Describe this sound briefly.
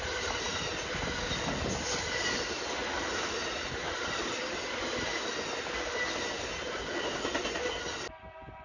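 Amtrak passenger train passing close by: the locomotive's multi-tone air horn sounds several blasts.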